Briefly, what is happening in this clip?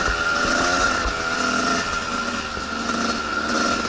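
Two-stroke dirt bike engine running under load on a trail, its pitch rising and falling again and again with the throttle.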